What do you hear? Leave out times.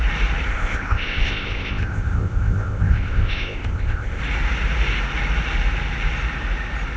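Airflow of paraglider flight rushing over a GoPro's microphone.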